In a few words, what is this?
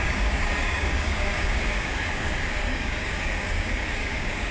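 freight train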